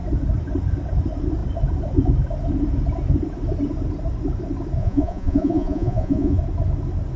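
Low, uneven rumble with a wavering hum from a large cargo ship under way close by.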